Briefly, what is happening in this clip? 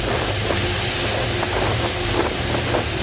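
Waves breaking and washing over shoreline rocks, with wind rushing across the microphone.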